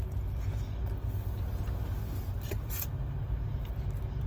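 Steady low rumble of an idling vehicle engine heard from inside the cab, with a brief click about three seconds in.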